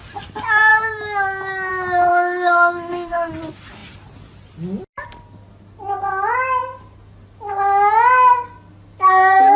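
A domestic cat yowling: one long drawn-out meow of about three seconds, slowly falling in pitch, then, after a pause, three shorter meows that rise and fall.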